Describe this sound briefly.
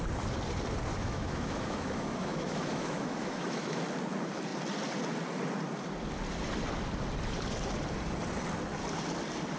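Wind buffeting the microphone in gusts, a low rumble that comes and goes, over the steady wash of small waves lapping at the shoreline.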